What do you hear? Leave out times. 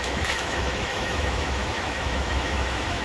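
Heavy diesel truck engine idling: a steady low rumble.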